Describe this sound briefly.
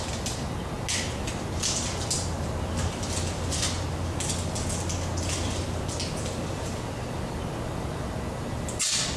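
Tape being pulled off a roll in short, sharp pulls while taping over the tops of PVC sensor pipes.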